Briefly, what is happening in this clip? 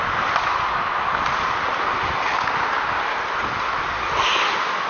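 Live ice hockey play: a steady wash of skate blades scraping the ice and rink noise, broken by scattered sharp knocks of sticks and puck against the ice and boards, with players' voices calling in the distance.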